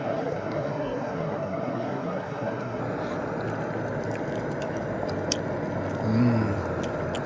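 Steady rushing roar of a lit gas camp stove burner heating a pot of simmering soup. A short hummed voice sound comes near the end.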